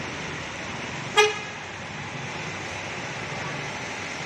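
One short horn toot about one and a half seconds in, over the steady hiss of heavy rain and the low rumble of a bus pulling away on a wet road.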